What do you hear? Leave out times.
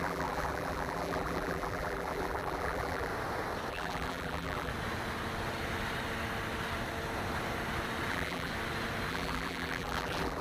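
Steady rush of wind over the microphone of a keychain camera riding on a flying RC plane, with the plane's motor and propeller running underneath.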